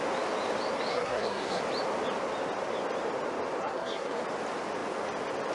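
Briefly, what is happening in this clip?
Bamboo leaves rustling in the wind, a steady hiss of foliage, with short faint bird chirps now and then.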